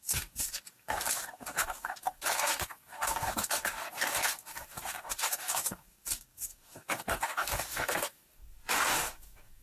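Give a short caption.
Hands opening a trading-card box and handling its stack of foil card packs, in irregular bursts of crinkling, tearing and rustling of wrapper and cardboard.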